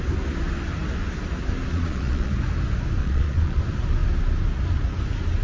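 Ambience of a rainy city street: a steady low rumble of traffic with an even hiss of tyres and rain on wet pavement.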